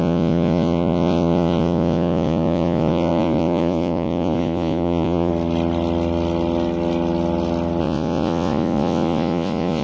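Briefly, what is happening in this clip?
Agricultural crop-spraying plane's engine and propeller droning steadily as it flies low over fields.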